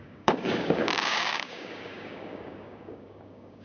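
A firework shell bursting in the air with a sharp bang about half a second in. About half a second of dense hissing crackle follows, then a long echoing tail that dies away.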